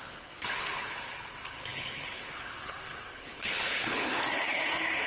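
Badminton rackets striking a shuttlecock during a fast rally: sharp cracks about a second apart, three loud and one faint, the first a jumping smash.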